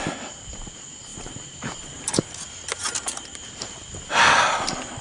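Footsteps and scuffs on a concrete bridge deck, with scattered light clicks, over a steady high insect chorus at two pitches. A short, loud rush of noise comes about four seconds in.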